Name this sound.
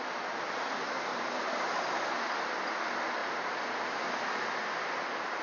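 traffic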